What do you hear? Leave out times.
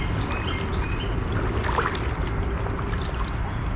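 Creek water sloshing and splashing around the legs of a person wading, a steady watery churn with a couple of stronger splashes.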